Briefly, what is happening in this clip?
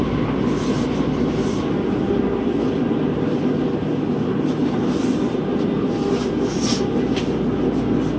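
In-car running noise of a Toei 12-600 series linear-motor subway train: a steady rumble of wheels and motor as the train nears a station.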